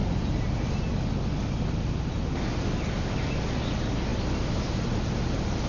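Wind rumbling steadily on the microphone, with a few faint, short bird chirps scattered through.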